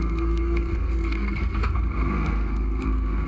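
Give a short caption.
Street stock race car's engine heard from inside the stripped cabin, revving hard and climbing and dropping in pitch through the gear changes, with frequent clicks and knocks over the top.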